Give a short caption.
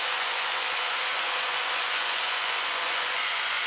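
Corded electric drill running at full speed, boring into a painted wall: a loud, steady noise with a high whine.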